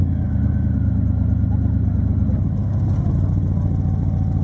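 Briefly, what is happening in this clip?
Supercharged V8 of a hot-rodded Ford Popular idling with a steady, deep exhaust note.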